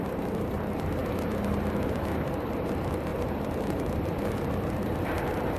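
CNC gantry drilling and milling machine running: a steady, loud mechanical noise over a constant low hum, with a brief swell of hiss about four and a half seconds in.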